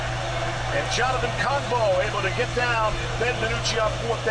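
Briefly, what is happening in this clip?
Football game broadcast playing at low level: commentators' voices talking continuously over a steady low background hum.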